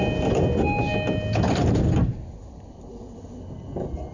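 Train door-closing chime, a repeating two-note ding-dong, sounds while the E233-series commuter train's sliding doors run shut. The doors close with a thud about two seconds in, and the cabin goes quieter.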